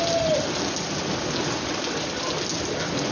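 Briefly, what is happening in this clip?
Heavy thunderstorm rain pouring steadily, with a dense patter of individual drops ticking on nearby surfaces.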